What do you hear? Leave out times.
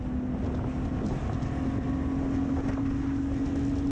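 Bass boat's outboard motor running under way.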